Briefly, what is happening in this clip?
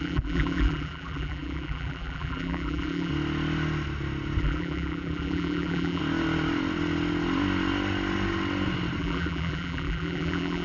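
Polaris Outlaw race quad's engine being ridden hard over whoops.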